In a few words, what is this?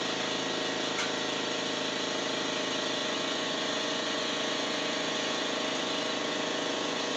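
air compressor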